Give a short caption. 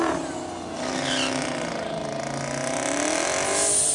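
Dodge Challenger doing a burnout in the water box: the engine is revved hard with its pitch rising and falling as the rear tyres spin and smoke.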